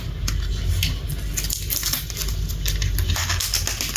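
Cardboard chocolate box being handled and worked open at the top: a quick run of small clicks and crackles of paperboard, over a low steady hum.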